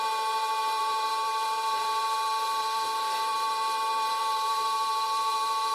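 Old Karger metal lathe running at 400 RPM while turning aluminium on its first cut: a steady whine of several high tones over a hiss, unchanging throughout.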